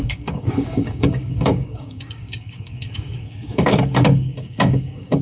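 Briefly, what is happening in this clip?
Hand tools clicking and clinking against metal in irregular clusters while a leaking clutch hydraulic line fitting is tightened, over a steady low hum.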